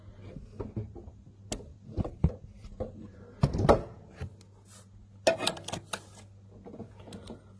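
Irregular knocks, rubs and clicks of a phone camera being handled and repositioned among engine-bay hoses, over a steady low hum.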